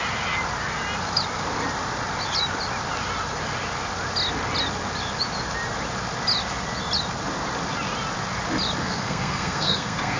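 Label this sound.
silvereye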